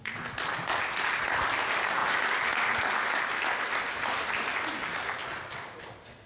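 Audience applauding, swelling quickly at first and then tapering off over about six seconds.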